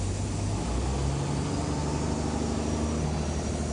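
Small wooden boat's engine running under way, a steady low drone whose note changes about a second in.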